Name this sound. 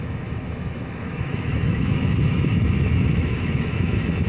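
diesel engine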